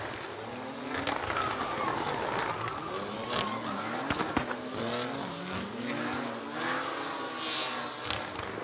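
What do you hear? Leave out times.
Drift car engines revving hard, the pitch climbing and dropping again and again, with tyre squeal and sharp exhaust pops and bangs scattered through.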